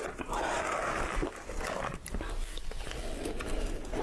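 Metal spoon scraping and clinking through frozen matcha ice in a glass bowl, a dense run of sharp clicks with a rougher scraping patch about a second in.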